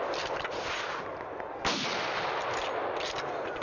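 Rifle shots from a .300 Winchester-calibre hunting rifle: one about two seconds in and another just at the end, each followed by a long echo that fades slowly and fills the gaps between shots.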